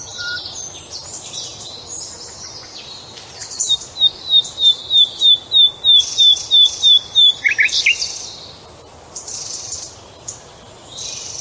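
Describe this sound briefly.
Songbirds singing: scattered chirps, a run of about a dozen evenly repeated high notes, and later two quick trills.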